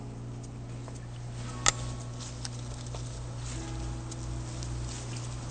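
Soft handling of flower stems and leaves on a work table, with scattered faint ticks and one sharp click about one and a half seconds in, over a steady low hum.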